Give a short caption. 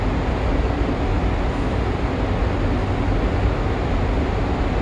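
Steady low hum and rumble inside a Toei 5500 series subway car standing at a station, with no traction-motor whine.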